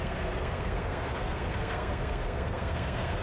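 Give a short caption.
Freight train of tank cars and covered hoppers rumbling steadily past.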